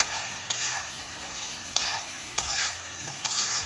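A spatula scrapes and stirs chicken pieces in a kadai in a series of strokes about every half second to a second, over a steady sizzle of the chicken frying in oil.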